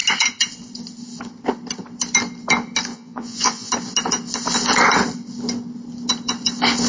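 Juice being sucked through straws from glass jar mugs, in short noisy slurps, with many small clicks and clinks of glass. A faint steady low hum runs underneath.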